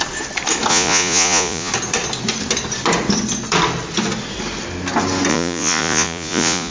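Irregular clatter of knocks and clicks from a metal feed bucket being tipped and knocked against a cattle feed trough as feed is poured out.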